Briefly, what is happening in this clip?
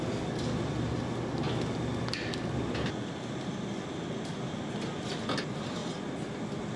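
Steady kitchen machinery noise, a broad whooshing hum like a ventilation fan or the roaring wood-fired oven, with scattered clicks and knocks of utensils.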